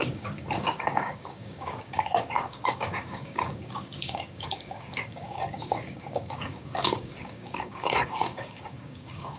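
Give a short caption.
Alabai (Central Asian Shepherd Dog) puppy chewing and gnawing a piece of raw meat.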